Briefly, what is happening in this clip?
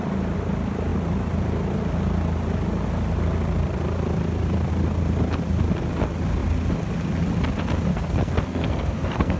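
Helicopter running, heard from inside the cabin: a steady low drone of engine and rotor.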